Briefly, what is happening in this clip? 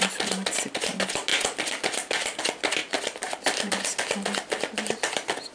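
A deck of tarot or oracle cards being shuffled by hand.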